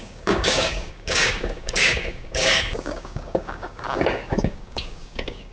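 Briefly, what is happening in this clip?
A Harley-Davidson touring motorcycle seat being pushed into place and its rear mounting bolt driven in with a T-handle hand driver. The seat rubs and scrapes against the tank and fender, with a few sharp metal clicks of the tool and bolt.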